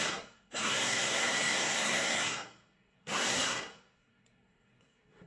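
Glen SA4043 Turbo electric mini chopper's motor running in button-pressed pulses while chopping tomatoes. A pulse ends just after the start, a longer one of about two seconds follows, then a short one about three seconds in. Each pulse opens with a rising whine.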